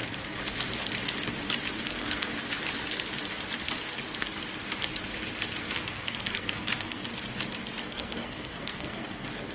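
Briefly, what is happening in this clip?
Model trains running on a layout: a steady rattle of small wheels clicking over the rail joints, with a low hum.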